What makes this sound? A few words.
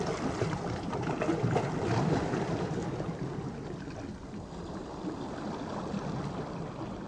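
waves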